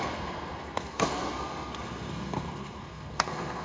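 Badminton rackets striking the shuttlecock in a rally: three sharp hits, at the start, after about a second and after about three seconds, each with a brief ring in a large hall.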